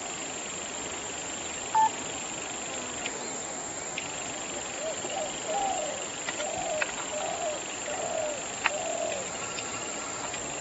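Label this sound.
bus engine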